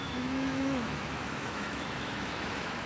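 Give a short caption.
Steady hum of road traffic from the nearby street, with faint distant voices now and then.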